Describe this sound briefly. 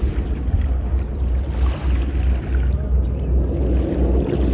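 Wind buffeting the microphone in a steady, pulsing low rumble, with small waves lapping gently at the shoreline.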